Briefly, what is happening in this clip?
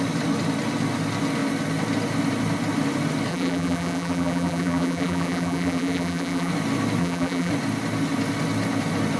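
A homemade CNC lathe running steadily, its spindle motor humming with several steady tones while the tool takes a turning cut on a metal bar. The builder says this motor makes a horrible sound and is not sure what is wrong with it.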